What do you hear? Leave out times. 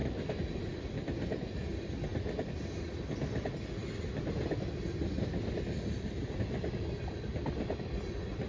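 A freight train of tank cars rolling past, its steel wheels running steadily over the rails with a continuous low rumble.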